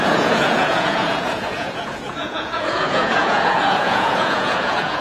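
Studio audience laughing, one loud, unbroken stretch of laughter.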